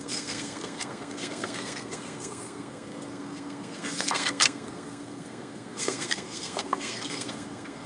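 Paper banknotes (Serbian dinar notes) rustling and sliding on a wooden tabletop as they are picked up, turned over and laid down, in short crinkling bursts, the loudest about four seconds in. A faint steady hum runs underneath.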